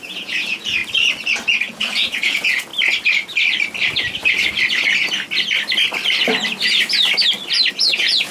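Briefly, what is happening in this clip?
A flock of young chickens peeping continuously in a dense, busy chorus of high chirps.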